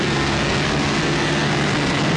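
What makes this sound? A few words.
aero engine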